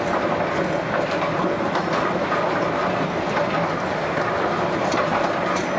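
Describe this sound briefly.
Savannahlander diesel railmotor running along the track, heard from on board: a steady engine drone with repeated clicks of the wheels over rail joints.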